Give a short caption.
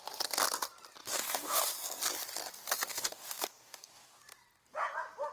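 Cardboard box and styrofoam packing being handled: irregular rustling and scraping with sharp knocks as the foam-packed blower is taken out of the box.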